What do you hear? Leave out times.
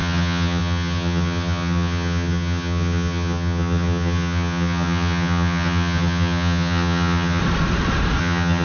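Car driving in heavy rain: a steady low engine and road drone under an even hiss of rain and wet tyres.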